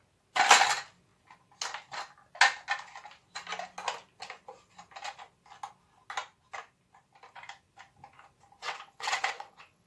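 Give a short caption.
Hard plastic parts of a toy bulldog and its orange base being handled and fitted together: a string of irregular clicks, taps and small rattles of plastic on plastic.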